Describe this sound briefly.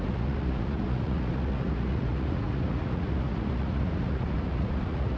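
Microlight aircraft in flight: a loud, steady, unchanging rush of engine and wind noise.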